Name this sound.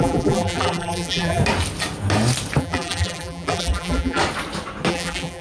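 potato masher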